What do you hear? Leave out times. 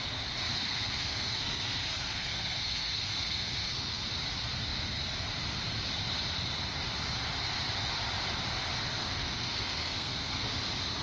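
Propeller airplane engine running at full power for a takeoff roll, with a steady high whine underneath.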